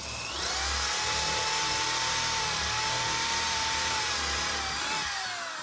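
Corded electric drill boring a hole through a Jeep Wrangler JL hardtop: the motor spins up about half a second in, runs at a steady whine under load, then winds down with falling pitch near the end.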